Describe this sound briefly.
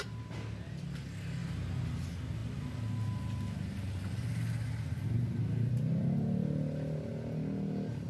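Motor vehicle engines running past on the street, a steady low hum.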